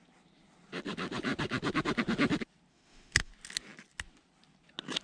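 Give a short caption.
Knife whittling a small wooden spoon.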